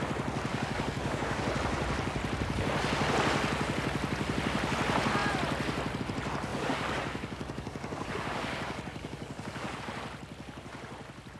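Small motor launch's engine running with a steady, rapid throb over the wash and splash of choppy water; the sound fades away near the end.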